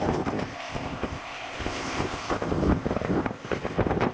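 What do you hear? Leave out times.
IBCX 7042, a GP9rm diesel locomotive, pulling covered hopper grain cars toward the listener, its engine running and its wheels clicking over the rails.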